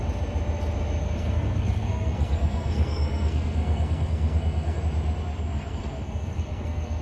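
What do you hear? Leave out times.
HGMU-30R diesel-electric locomotive idling close by with a steady low drone and slowly wavering tones.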